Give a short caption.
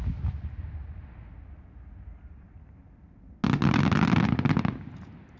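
Aerial firework shells bursting.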